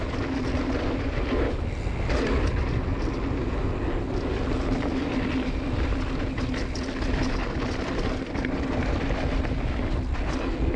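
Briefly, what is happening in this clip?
Wind buffeting the camera microphone over the rumble and clatter of a mountain bike descending a dirt trail, with frequent knocks from the bike over bumps and a steady hum underneath.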